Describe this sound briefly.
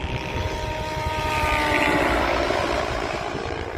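PSG Dynamics Seven electric RC helicopter flying overhead: its 715 mm main rotor and tail rotor whine with the brushless motor, sliding down and up in pitch as it swoops past.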